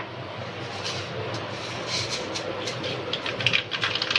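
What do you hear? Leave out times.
Ghee heating in a steel kadai over a lit gas burner.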